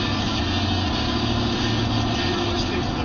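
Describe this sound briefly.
Steady road and wind noise inside a car cruising at about 75 mph on a freeway, with a constant low drone under it.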